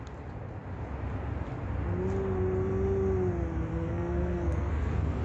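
Cat's long, low yowl starting about one and a half seconds in and held for nearly three seconds, its pitch steady and then sagging slightly at the end: the warning call of a cat in an aggressive standoff. A steady low rumble runs underneath.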